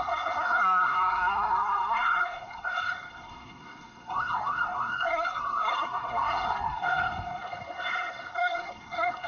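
Police vehicle siren: a loud held horn-like tone for the first couple of seconds, then about four seconds in three quick whoops and a long wail falling slowly in pitch, with a steady tone returning near the end.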